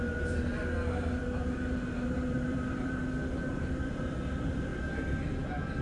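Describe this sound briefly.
Electric motors of a 'Red Rattler' heritage single-deck electric train whining as it runs, the whine rising slowly in pitch as the train gathers speed, over a steady rumble of wheels on the track.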